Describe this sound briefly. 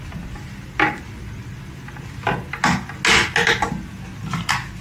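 Light plastic clicks and taps from hands handling a Sony CFS-B55 radio cassette player and a cassette tape. The clicks come irregularly, a dozen or so.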